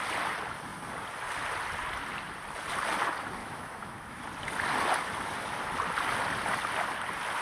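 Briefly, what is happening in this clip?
Small waves breaking gently on a sandy shore, heard close up.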